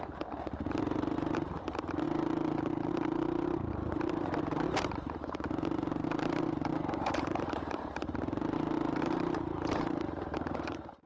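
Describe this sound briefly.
Dirt bike engine running under steady throttle, with knocks and rattles from riding over rough ground.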